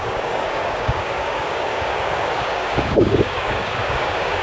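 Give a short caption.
Electric freight train of hopper wagons rolling past, hauled by an SNCF BB 27000-series locomotive. The rolling noise of wheels on rail builds, is loudest mid-way as the wagons go by close.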